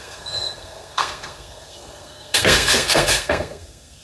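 A single beep from the hob's touch controls as the heat is turned down, then a click about a second in. Near the middle comes a short burst of clattering knocks as cookware is handled on the hob.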